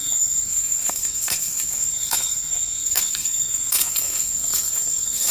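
Insects keeping up a steady high-pitched drone, with five sharp clicks spread through it, the loudest about three and a half seconds in.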